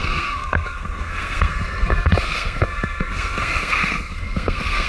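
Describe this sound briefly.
Snowboard edges sliding and scraping over hard-packed snow, with wind rushing over the microphone of a camera carried by a following rider.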